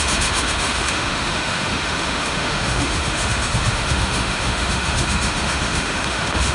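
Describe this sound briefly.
Crayon scribbling on paper as a leaf shape is coloured in.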